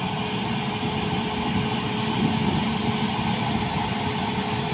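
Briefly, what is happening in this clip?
Two WAG-9HC electric locomotives coupled back to back, hauling a freight train slowly past: a steady hum with rolling noise from wheels on rail.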